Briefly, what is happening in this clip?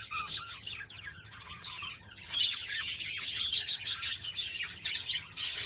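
A flock of budgerigars chirping and chattering together: a continuous, busy mix of high warbling and sharper squawks, swelling louder in several spells.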